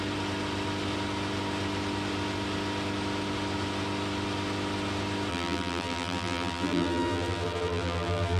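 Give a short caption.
Peugeot 205's 1.4-litre 16-valve TU3JP4 rally engine running under load on a rolling road, driving the front wheels on the rollers and held at steady revs for long stretches.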